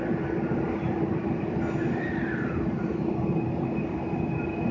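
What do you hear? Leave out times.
Gwangju Metro subway train running, heard from inside the car: a steady rumble of wheels on rail under a steady hum.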